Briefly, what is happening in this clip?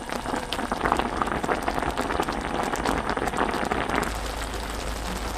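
Thick cream sauce with rice cakes, bacon and onion bubbling in a pan, a steady crackle of small pops.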